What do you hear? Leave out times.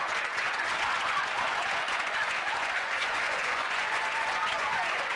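Theatre audience applauding steadily, with a few shouts rising above the clapping.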